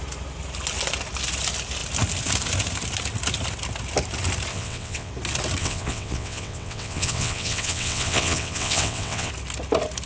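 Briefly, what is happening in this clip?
Knocks and clatter of live tilapia being handled, moved from the transport drums into a plastic crate.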